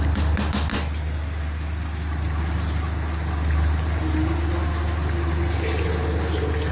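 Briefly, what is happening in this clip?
Moussaka sauce bubbling in a clay pot fresh from the oven, over a steady low hum.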